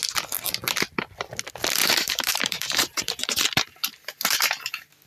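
Plastic cat-treat packet crinkling and rustling as it is handled, in quick crackly bursts that are loudest about one and a half seconds in.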